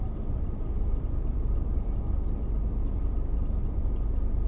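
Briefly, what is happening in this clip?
Steady low rumble of a Mercedes-Benz car's engine and tyres on a wet road, heard from inside the cabin through a dashcam, with a thin steady hum and faint scattered ticks over it.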